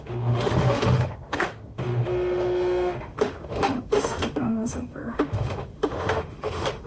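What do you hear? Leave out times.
Domestic sewing machine stitching a zipper onto vinyl in short runs.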